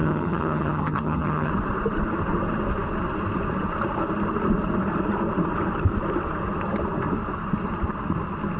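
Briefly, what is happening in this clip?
Underwater pool noise picked up by a submerged camera: a steady rushing wash of water and bubbles stirred by finning swimmers, with scattered sharp clicks and knocks.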